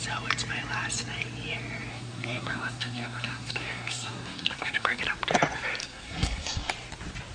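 A man whispering close to the microphone over a steady low hum, with a few short knocks near the end.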